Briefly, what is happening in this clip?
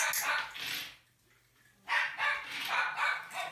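Dog barking: short, loud barks, some single and some in quick runs.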